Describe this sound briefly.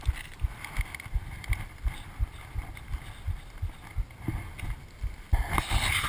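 Wind buffeting a GoPro HD's microphone in low, irregular thumps.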